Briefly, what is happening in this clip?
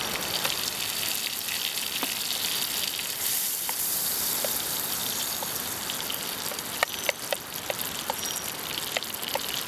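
Steady heavy rain pattering over a campfire cook site.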